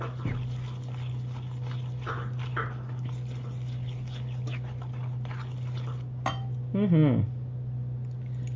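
Small wire whisk scraping and clicking against a stainless steel bowl as it beats a thick maple glaze, over a steady low hum. About six and a half seconds in, a brief vocal sound falling in pitch.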